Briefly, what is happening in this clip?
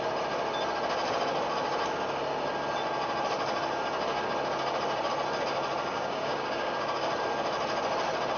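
Tractor engine running under load while driving a Kobashi rotary tiller through soil: a steady, dense, rattling clatter of the tiller's blades churning the ground.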